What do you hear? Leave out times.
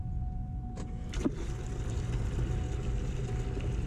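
Electric fuel lift pump running with a steady low hum and a thin whine, pushing diesel out of the open feed line into a bucket.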